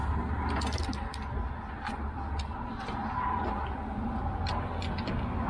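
A few light, irregular clicks and clinks as a large prop-nut socket and breaker bar are handled and fitted on the outdrive's prop nut, over a steady low background rumble.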